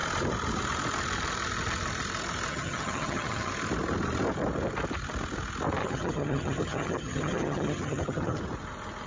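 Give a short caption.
Toyota LandCruiser engine running at idle, a steady low note with louder, uneven stretches now and then.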